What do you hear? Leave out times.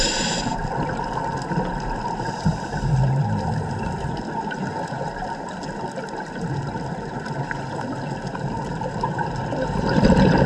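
Scuba diver breathing through a regulator underwater.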